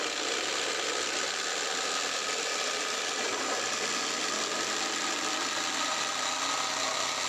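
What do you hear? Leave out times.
Electric jigsaw cutting through a plywood panel.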